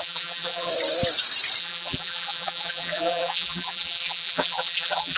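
Steady hiss of heavy rain, with a chicken calling twice, short wavering notes about a second in and again about three seconds in, and scattered sharp ticks toward the end.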